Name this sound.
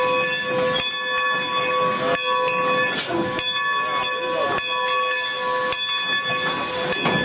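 steam locomotive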